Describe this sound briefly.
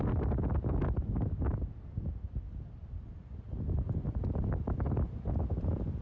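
Wind gusting over the microphone on a moving open-top tour bus, mixed with street traffic and engine noise.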